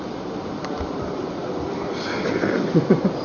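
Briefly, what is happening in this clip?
A basketball bouncing on a hardwood gym floor.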